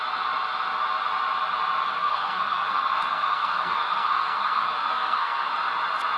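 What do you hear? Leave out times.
HO-scale model of the SBB Ae 6/6 electric locomotive (Märklin 39365 / Trix 25666) running along the layout track: a steady hissing rolling and motor noise that swells louder and fades as it passes.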